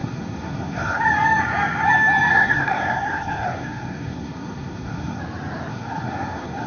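A rooster crowing: one long crow starting about half a second in that drops in pitch at its end, then a fainter second crow.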